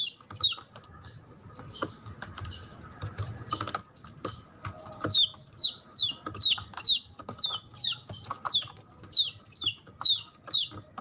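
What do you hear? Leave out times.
Red junglefowl chick peeping in distress.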